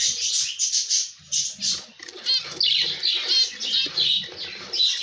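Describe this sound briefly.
Budgerigars chattering: a busy stream of quick, high chirps and warbles.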